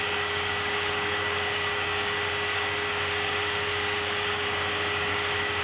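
Steady hiss of the recording's background noise, with a faint steady hum and a thin high steady whine running through it.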